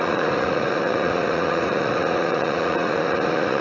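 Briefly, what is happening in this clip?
Radio-controlled 1/12 scale DUKW amphibious model running, heard from on board.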